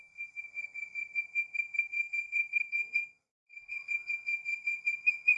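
Young Javan hill partridge (puyuh gonggong) calling: two long runs of rapid, evenly pulsed whistles on one high pitch, with a brief break between them.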